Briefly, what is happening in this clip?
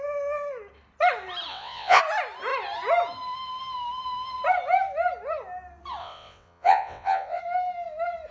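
Siberian husky 'talking'.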